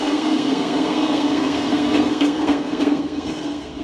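GTD-350 helicopter turboshaft engine running hard with a steady drone, shaken by scattered metallic knocks and a sharp crack near the end. The engine has thrown a bearing and set up a fierce resonance.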